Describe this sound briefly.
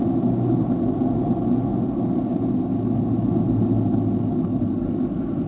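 Wind rushing over the microphone and road rumble from riding a bicycle, with scattered clicks and rattles.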